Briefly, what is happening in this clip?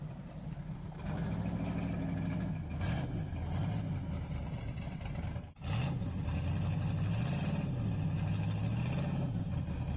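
Chevrolet Nova pro-street car's engine running as it rolls slowly by, its exhaust note rising and falling with repeated light throttle blips.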